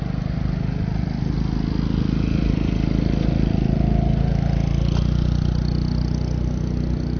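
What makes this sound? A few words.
engine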